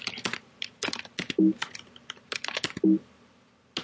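Typing on a computer keyboard: a run of irregular key clicks, with one sharper, louder keystroke near the end.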